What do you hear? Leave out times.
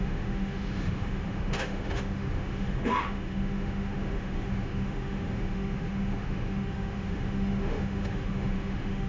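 Steady low electrical hum and background noise.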